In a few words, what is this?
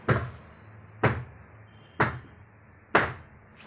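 hammer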